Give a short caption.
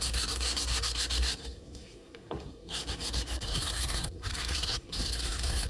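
A straight razor's steel blade honed on a wet Naniwa 1000-grit waterstone with thick slurry, scraping back and forth on the stone.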